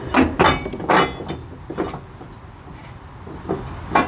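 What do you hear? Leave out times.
Irregular metal knocks and clinks as a riding mower's cutting blade.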